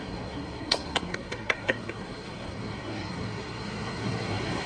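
A quick run of about six or seven sharp metallic clinks with a brief ring, about a second in, over a steady background hum.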